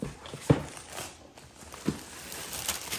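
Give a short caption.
Plastic and paper packaging rustling as it is handled and pulled from a cardboard box, with a few short knocks.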